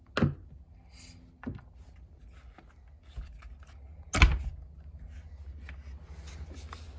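Hand-work on a spark plug boot and its wire with a screwdriver: a few sharp clicks and knocks, the loudest about four seconds in, with quieter rustling between them over a low steady hum.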